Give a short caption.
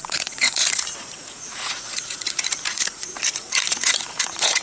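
Scales being scraped off a hilsa fish with a blade.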